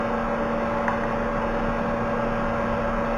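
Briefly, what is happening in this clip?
Steady low electrical hum with background hiss from the recording setup.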